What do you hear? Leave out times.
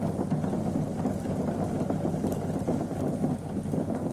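Brewing equipment in a brewery, running steadily: a dense, even crackling rush over a low hum that does not change.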